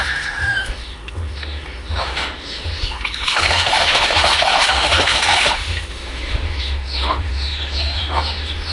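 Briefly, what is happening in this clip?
A chicken in a basin of water giving short clucks.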